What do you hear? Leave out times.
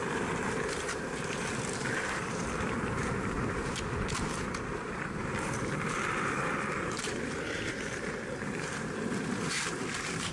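Skateboard wheels rolling steadily over asphalt. The board makes several sharp clacks as it is popped and landed during tricks.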